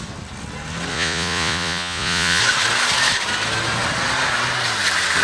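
Classic Mini pickup's engine revving up and down several times as the car is thrown around cones on concrete, with its tyres squealing, loudest about halfway through and again near the end.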